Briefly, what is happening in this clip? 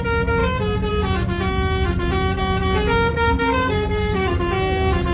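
A tune in a horn-like tone, its notes stepping up and down without a break, over a steady low drone and rumble.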